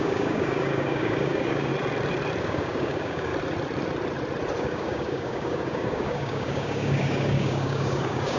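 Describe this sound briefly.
Motorbike engine running steadily at cruising speed, mixed with wind and road noise.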